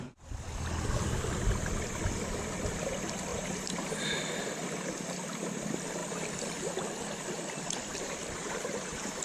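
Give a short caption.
Shallow, fast-flowing river water running steadily over rocks close by, a continuous rush and gurgle.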